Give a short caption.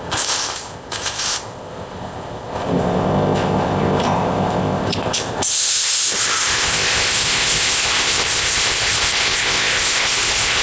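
MIG welder laying a long run of short tack welds along a steel body seam.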